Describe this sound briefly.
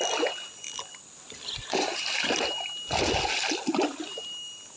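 Small creek trickling, with clusters of short, louder noises.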